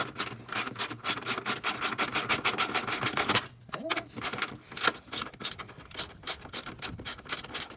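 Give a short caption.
Hand ratchet wrench clicking in quick runs as a fastener is worked loose.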